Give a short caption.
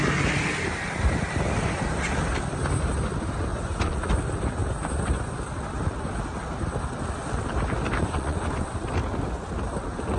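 Steady rush of wind and road noise in a moving vehicle, with wind buffeting the microphone and a few faint clicks.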